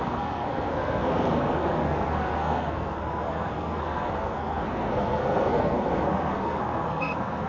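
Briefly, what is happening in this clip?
Road traffic noise.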